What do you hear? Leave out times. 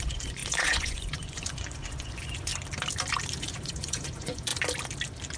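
Fish thrashing and splashing in a shallow pool of muddy water, irregular wet slaps and drips with a few sharper splashes standing out.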